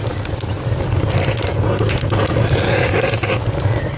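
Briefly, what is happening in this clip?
Wood campfire crackling with frequent sharp pops over a low rumble, with a few faint bird calls and a steady faint chirring of crickets behind.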